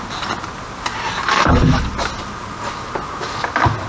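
Handling noises on an EZGO TXT gas golf cart: a dull clunk about one and a half seconds in, then light clicks near the end as the key switch is turned on. No starter solenoid click follows, which on this cart means no power is reaching the key switch.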